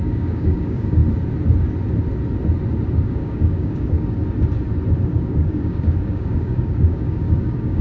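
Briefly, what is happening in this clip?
Sleeper train running along the line: a steady low rumble of wheels on rails, with a faint steady high hum over it.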